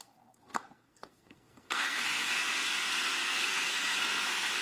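A few light plastic clicks and knocks as the food processor's feed-tube pusher and lid are handled, then about two seconds in the motor switches on suddenly and runs steadily, chopping a wet batch of fresh coriander and jalapeno with lemon juice and vinegar into green chutney.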